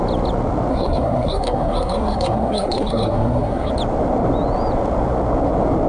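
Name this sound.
eaglet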